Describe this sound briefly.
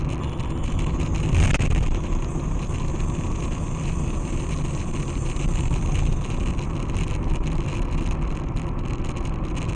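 Steady motor-vehicle driving noise: a loud, dense rumble of engine, tyres and wind.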